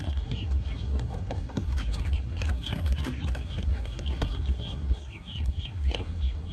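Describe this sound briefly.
A brood of ducklings peeping: a constant chorus of short, high, falling peeps from many birds at once, over a steady low rumble.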